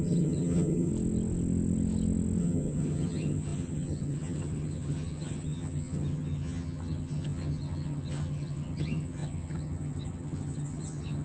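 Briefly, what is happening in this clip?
Outdoor ambience.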